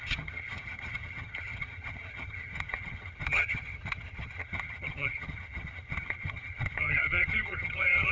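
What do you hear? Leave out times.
Footsteps on a dirt road heard from a body-worn camera, with the camera jostling.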